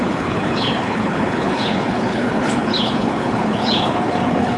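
Steady rumble and hum of a Bombardier R62A subway train at the platform, with a small bird chirping about once a second and a few light clicks.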